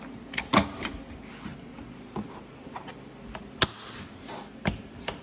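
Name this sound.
plastic clip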